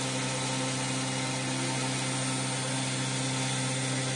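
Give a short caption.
CNC engraving machine's spindle running and cutting into a panel under water-jet coolant: a steady, even machine hum with a fixed low pitch and a hiss of grinding and spraying water.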